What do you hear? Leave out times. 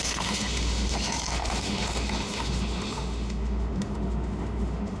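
Heated milk poured from a pot into a plastic tub, splashing and filling.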